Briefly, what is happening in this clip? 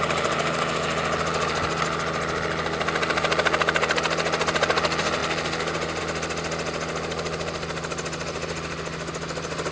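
Light helicopter flying low, its rotor and engine droning steadily.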